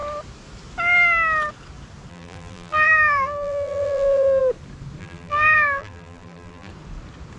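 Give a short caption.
Stray cat meowing repeatedly for food, about six calls. Some are short and some long and drawn out, each sliding a little down in pitch.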